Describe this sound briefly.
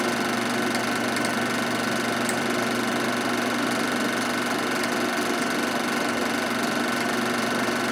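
Film projector running: a steady mechanical whir with a constant hum, unchanging throughout.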